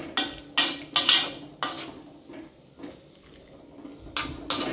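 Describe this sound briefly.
Metal ladle stirring a soupy chicken and cabbage stew in a wok: irregular scrapes and clinks against the pan, with wet sloshing of the broth.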